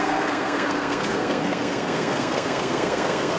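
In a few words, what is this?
diesel locomotive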